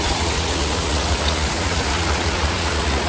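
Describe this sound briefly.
Steady rush of water pouring through the gaps in leaking wooden canal lock gates and splashing into the lock chamber below.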